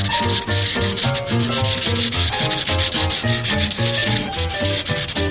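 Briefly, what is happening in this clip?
Brush tip of a Prismacolor marker rubbing across paper in quick back-and-forth strokes, filling in a large area of colour; the scratchy rubbing goes on with only brief pauses. Under it runs a quieter pattern of low tones that change step by step.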